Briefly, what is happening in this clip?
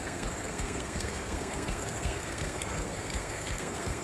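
Steady rushing of running water.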